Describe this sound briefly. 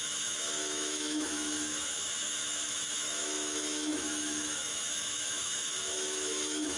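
DIY CNC lathe milling a round bar with a live-tooled end mill: a steady high whine from the spinning cutter.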